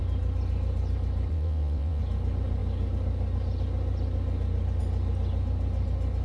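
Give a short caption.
Narrowboat engine running steadily under way, a continuous low drone, with a few faint bird chirps above it.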